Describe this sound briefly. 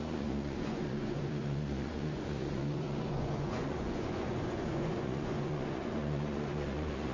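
Gondola lift running, heard on the ride: a steady, loud mechanical hum with a few faint clicks.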